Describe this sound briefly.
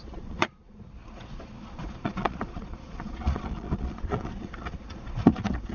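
An African elephant mud-bathing: wet mud slapping and splattering in irregular bursts as it throws it over its head and body with its trunk, with insects buzzing close by and a few sharp knocks.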